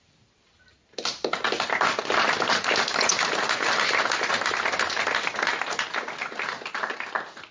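A small audience applauding, starting suddenly about half a second in and dying away near the end.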